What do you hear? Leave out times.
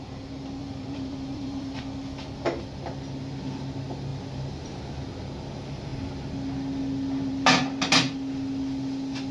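Steady low machine hum, with a few sharp metal clanks as a T-handle chuck key tightens a workpiece in a lathe's four-jaw chuck.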